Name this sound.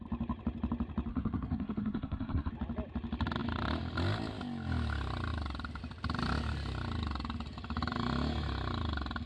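motorcycle engine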